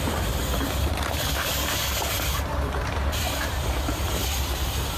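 BMX bike riding a concrete skatepark bowl: a steady hiss of tyres rolling over concrete, with scattered light clicks from the bike.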